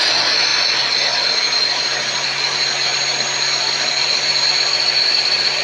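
Handheld electric marble saw (masonry cutter) motor running steadily at full speed, a loud, high-pitched whine.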